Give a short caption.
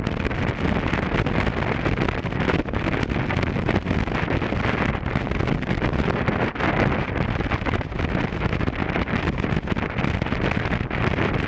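Steady wind rush buffeting the microphone, with the road and engine noise of a motorcycle riding along at speed underneath.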